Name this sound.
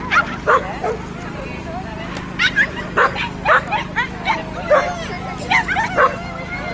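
dog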